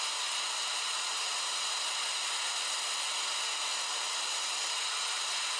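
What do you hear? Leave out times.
Gas torch burning steadily with an even, unbroken hiss as its flame is held into a ceramic melting dish.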